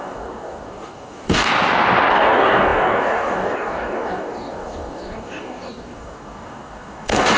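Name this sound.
shotgun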